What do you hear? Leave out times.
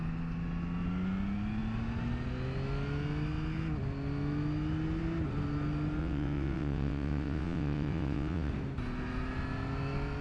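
Yamaha motorcycle engine accelerating up through the gears.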